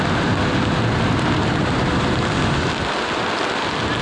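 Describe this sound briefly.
Incat 045 catamaran ferry's engines running as it gets under way: a steady hum over a hiss.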